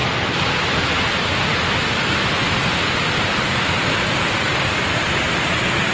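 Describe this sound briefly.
Chitrakote Falls on the Indravati River in heavy flow: the steady, unbroken rush of a wide waterfall.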